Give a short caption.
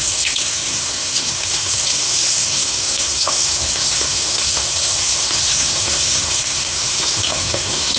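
Battered chicken pieces deep-frying in hot oil in a kadhai: a steady sizzle with scattered crackles and pops as more pieces are dropped in.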